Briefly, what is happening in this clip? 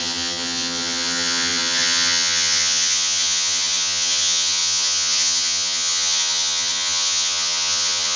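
New CFM56 high-bypass turbofan starting up.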